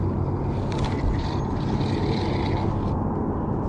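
Spinning reel being cranked to retrieve a jig, its gears whirring with a few clicks, over a steady low hum.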